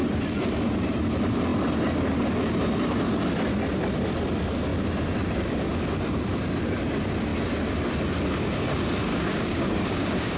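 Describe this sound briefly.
Freight cars rolling past close by: a steady loud rumble and clatter of steel wheels on rail.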